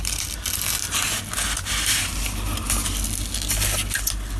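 A layered paper card being handled and lifted apart by hand: faint, irregular crackling and rustling of cardstock and adhesive, with scattered small clicks.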